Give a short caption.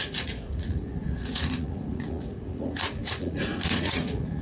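A plastic 3x3 Rubik's cube being turned fast by hand, its layers clicking and clacking in irregular quick runs as it is solved.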